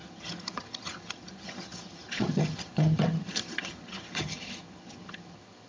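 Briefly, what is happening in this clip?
A stack of folded paper sheets being handled and jogged against a tabletop to square the edges.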